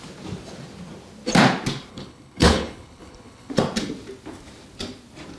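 Two sharp wooden knocks about a second apart, then a few lighter knocks and bumps: old wooden chests being handled and shifted on a plank floor.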